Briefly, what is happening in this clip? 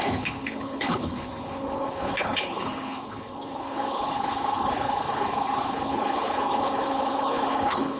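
RUF hydraulic briquetting press running, its hydraulic pump giving a steady multi-tone hum, with about a dozen sharp clunks at irregular intervals as the press cycles and pushes out metal-chip briquettes.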